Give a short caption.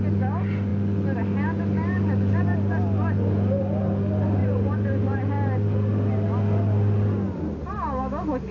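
Tour boat's motor running with a steady low hum.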